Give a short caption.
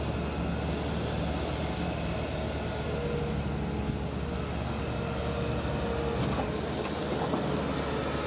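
Bobcat skid-steer loader's diesel engine running steadily as the machine works, lifting and carrying a bucket of dirt.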